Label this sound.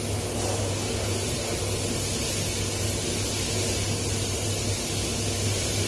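water spray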